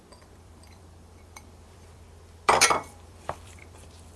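Glass bowls clinking as chopped cheese is tipped from a small glass bowl into a glass mixing bowl: a few faint taps, then one loud glass clink about two and a half seconds in, followed by two light knocks of a wooden spoon against the bowl.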